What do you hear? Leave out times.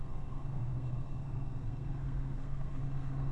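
Robinson R44 helicopter's piston engine and rotors heard from inside the cabin: a steady low drone during low, level flight.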